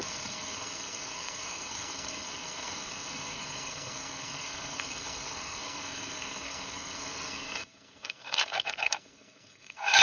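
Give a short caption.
Knife slicing garlic cloves on a wooden chopping board, a few sharp knocks over a steady hum.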